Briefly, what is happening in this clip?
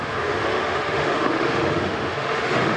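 KTM Adventure 250's single-cylinder engine running steadily while under way on a dirt trail, mixed with wind noise on the microphone.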